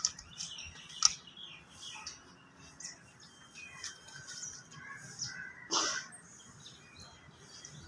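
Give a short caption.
Alexandrine parakeet making faint, scattered chirps and clicks.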